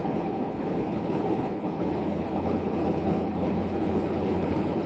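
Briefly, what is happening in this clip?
Steady engine and tyre rumble heard inside the cab of a vehicle driving at road speed.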